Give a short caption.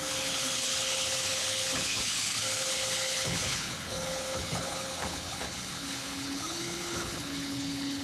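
Sheet-metal forming machines working stainless steel: a CNC folder and a corner-forming machine.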